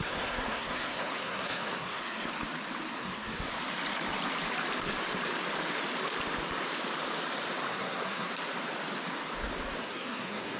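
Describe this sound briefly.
Mountain creek running over rocks and small cascades: a steady rush of water, with a few light knocks and ticks on top.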